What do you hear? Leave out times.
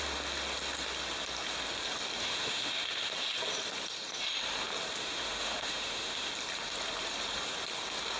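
Light pattering and crackling of wet snow and drips falling on dry leaves, a steady hiss scattered with small ticks. Now and then it is louder, with the rustle of cord and tarp being handled.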